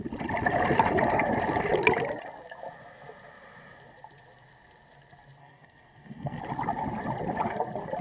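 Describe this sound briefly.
Scuba regulator exhaust bubbles from a diver's exhaled breaths underwater.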